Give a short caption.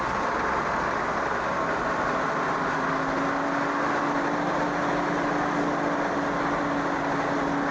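Car engine running steadily while driving, heard from inside the cabin.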